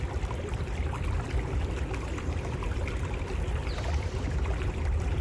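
Small creek babbling and trickling, faint and steady.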